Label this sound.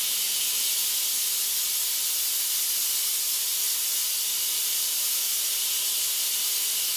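fog machine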